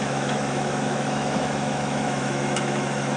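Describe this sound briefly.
Compact Kubota tractor-backhoe's diesel engine running steadily while the bucket works against wooden swing-set timbers.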